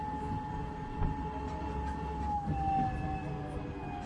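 Sabino Canyon crawler tram driving, its drivetrain giving a steady whine over a low rumble, with one knock a little past a second in. Near the end the whine slides down in pitch as the tram slows toward its stop.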